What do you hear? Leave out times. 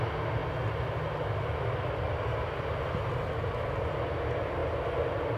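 Airbus A320-211's CFM56-5A1 jet engines in reverse thrust during the landing rollout. The jet noise is steady and fades slowly as the airliner slows and moves away.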